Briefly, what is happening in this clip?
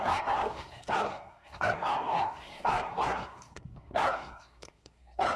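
A dog barking over and over, in quick runs of loud barks separated by short pauses.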